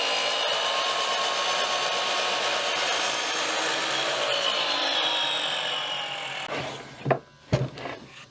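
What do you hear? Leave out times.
DeWalt sliding compound miter saw running and cutting through a 3x6 timber brace, trimming it back toward a marked line.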